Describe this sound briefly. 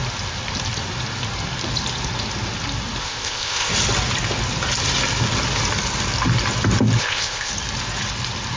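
Bratwurst pieces and sliced onions sizzling steadily in butter in a stainless-steel pot, with a few short knocks and scrapes of a silicone spatula stirring.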